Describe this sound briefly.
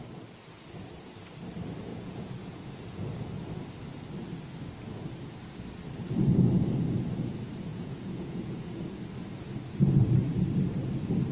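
Thunder rumbling over the steady hiss of rain.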